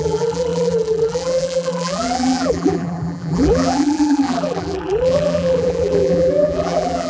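A 5-inch FPV freestyle quadcopter's brushless motors and propellers whining, heard from its onboard camera, the pitch swooping up and down with the throttle. About three seconds in the whine drops low, then surges back up sharply.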